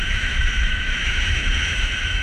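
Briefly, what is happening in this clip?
Skis scraping and hissing over packed, groomed snow during a downhill run, swelling and fading several times through the turns, over low wind buffeting the action camera's microphone.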